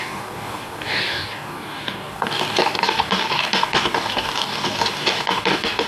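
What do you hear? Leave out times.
Small, sharp clicks and ticks in a quick irregular run, from fingers working something over a plastic bowl.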